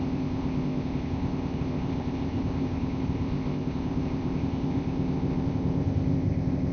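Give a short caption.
Cold start of an old race stock car's V8.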